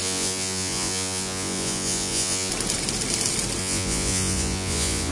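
Welding arc on a gantry beam welding machine, crackling and hissing steadily. A low hum joins about four seconds in.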